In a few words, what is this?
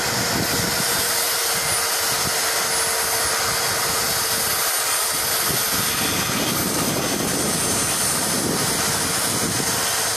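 circular saw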